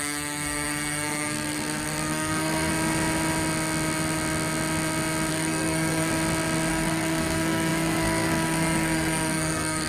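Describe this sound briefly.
Tek Sumo foam flying wing's electric motor and propeller heard from the onboard camera: a steady high whine with airflow hiss.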